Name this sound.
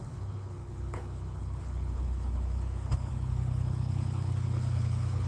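car engine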